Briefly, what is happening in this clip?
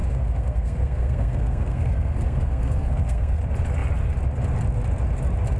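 Cabin noise of an ATR 72 twin-turboprop airliner rolling along the runway after landing: a loud, steady low rumble of the engines and propellers with rushing airframe noise.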